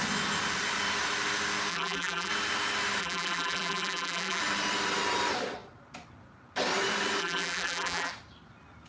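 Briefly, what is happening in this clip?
Power drill running on the wooden platform frame.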